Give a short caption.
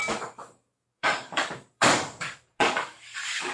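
A CCM Heat street hockey stick taking repeated shots on a concrete floor: a quick, irregular series of sharp cracks and clattering hits as the blade slaps the floor and the shots strike the net and wall. The shots ring briefly in the bare basement room.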